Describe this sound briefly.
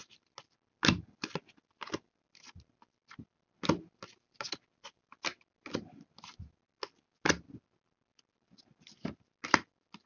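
Trading cards being sorted by hand.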